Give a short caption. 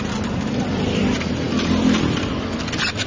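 A large kitchen knife sawing into a watermelon's rind, with repeated crisp scraping and cracking strokes as the fruit splits, over steady street traffic noise.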